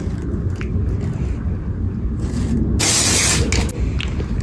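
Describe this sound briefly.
Aerosol can of coloured hair spray hissing in bursts.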